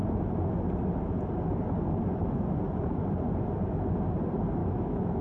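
Steady low rumble inside a car's cabin with the car running while parked.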